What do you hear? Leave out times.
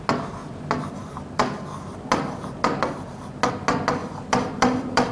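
A pen tapping and scraping on a writing board as a word is written by hand.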